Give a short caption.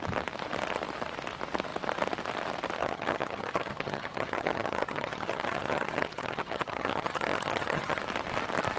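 Steady patter of rain: a dense, even crackle of small drops with no pauses.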